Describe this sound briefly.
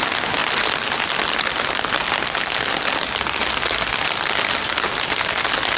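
Steady rain falling on wet ground.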